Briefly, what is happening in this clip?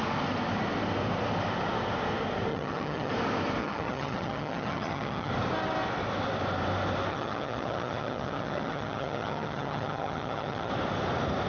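Giant mining haul trucks running on a haul road, a loud, steady diesel engine drone.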